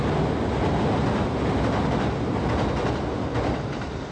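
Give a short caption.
Train running past on the rails.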